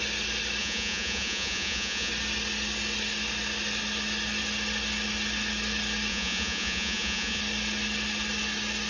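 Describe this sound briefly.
Thermwood CNC router running steadily, giving a constant hum with a high hiss over it and no breaks or changes.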